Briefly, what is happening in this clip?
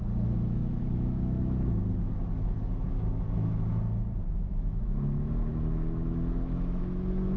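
Porsche 718 GTS engine heard from inside the cabin while driving on a wet track, over a steady rumble of tyre and road noise.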